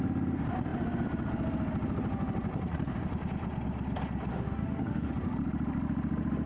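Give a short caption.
Motorcycle engine running steadily, its pitch rising and falling a few times as it revs.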